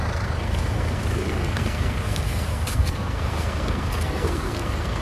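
City street background: steady traffic noise with a low rumble, with a few faint clicks.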